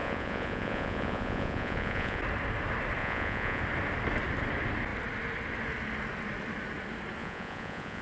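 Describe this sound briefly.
Mountain bike riding along a trail, filmed on a bike- or helmet-mounted GoPro.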